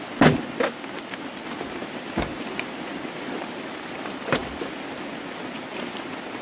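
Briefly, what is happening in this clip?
Steady rain hiss and patter, broken by scattered short knocks and taps as a wooden stick works against wood and stones.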